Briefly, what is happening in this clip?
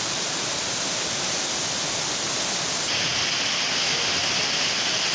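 Rain-swollen river floodwater rushing past bridge piers: a loud, steady rushing noise that shifts abruptly in tone a few times.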